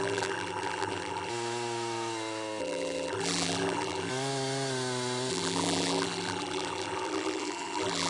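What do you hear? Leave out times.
Craftsman two-stroke gas chainsaw running at high revs while cutting through a log, its engine note dipping and recovering several times as the chain loads in the wood. The saw is running on straight gas with no two-stroke oil mixed in and no air filter.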